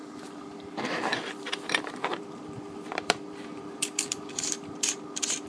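Handling of a green laser sight's tubular body: a rustle about half a second in, then scattered sharp clicks and scrapes as its end cap is worked open to take a CR123A battery.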